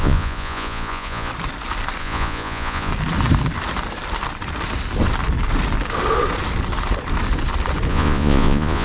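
Mountain bike riding down a hard-packed snow trail: wind buffeting the microphone, knobby tyres crunching over the snow and the bike rattling, growing a little louder in the second half.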